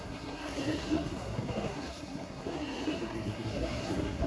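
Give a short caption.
BNSF double-stack intermodal freight train rolling past at speed, close by: a loud, steady rumble of steel wheels on rail with repeated clicking over the rail joints and short, high wheel squeals coming again and again.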